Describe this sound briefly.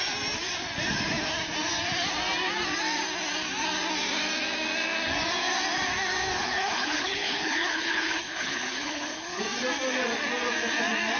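Radio-controlled off-road monster trucks racing: several small motors buzzing at high revs, their pitch rising and falling as the trucks speed up and slow down.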